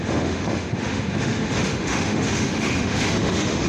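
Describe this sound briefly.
Freight train of loaded container flatcars rolling past: a steady rumble of steel wheels on rail.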